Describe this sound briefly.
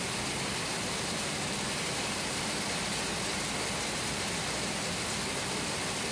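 A heavy stream of treated wastewater gushing from a pipe outlet and splashing onto a metal grating, a steady, unbroken rush.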